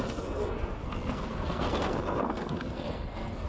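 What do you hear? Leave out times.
Mountain bike descending a dirt trail: wind rushing over the microphone, with tyre noise on dirt and frequent clicks and clatter from the bike over bumps.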